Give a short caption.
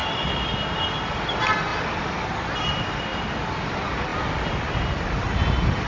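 Steady low rumble of a Shatabdi Express's coaches rolling away over the rails.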